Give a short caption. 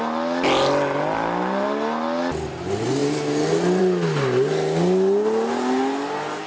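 Sports car engines accelerating hard through the gears in several separate runs, each rising in pitch and dropping at the upshifts. A steady idle comes first.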